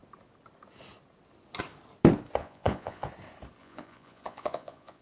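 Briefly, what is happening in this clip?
Irregular clicks, taps and knocks of a plastic RC radio transmitter case being worked on with a screwdriver and handled at a table.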